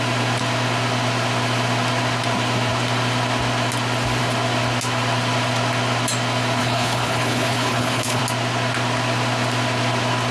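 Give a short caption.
Flush cutters snipping excess wire and component leads off the back of a small circuit board.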